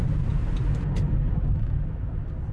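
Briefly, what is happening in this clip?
Car road noise heard from inside the cabin while cruising on an expressway: a steady low rumble of tyres and running gear.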